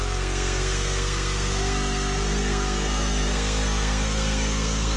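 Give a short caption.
Katech 427 LT1 V8 running a full-power engine-dyno pull. It is loud and steady, and its pitch rises slowly and evenly as the engine sweeps from about 3,000 to about 7,000 rpm.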